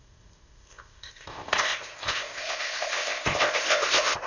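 A wire whisk beating milled potatoes with a little milk in a plastic bowl to make a purée: rapid scraping strokes that start about one and a half seconds in and stop shortly before the end.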